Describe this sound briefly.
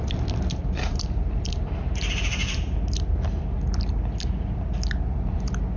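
Cats chewing wet cat food.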